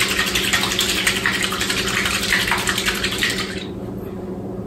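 Oil-and-vinegar salad dressing sloshing and splashing in a lidded shaker bottle as it is shaken by hand, with many small rapid splashes; the shaking stops about three and a half seconds in.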